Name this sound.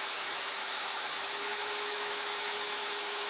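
rotary tool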